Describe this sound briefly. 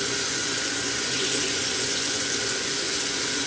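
Steady rushing noise with a few faint steady tones running through it, unchanging throughout.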